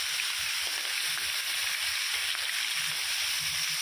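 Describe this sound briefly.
Chicken pieces frying in hot oil in a non-stick pan: a steady, dense sizzle and crackle.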